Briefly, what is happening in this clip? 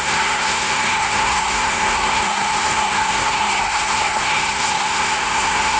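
Large vertical band saw of a sawmill ripping lengthwise through a big log: a steady whine with hiss from the blade running through the wood.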